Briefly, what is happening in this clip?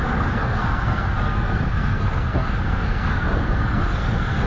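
Steady wind rumble on a bicycle-mounted camera's microphone while riding, mixed with road and tyre noise, with a few faint ticks.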